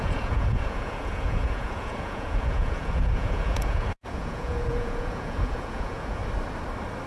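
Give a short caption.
Wind buffeting the microphone.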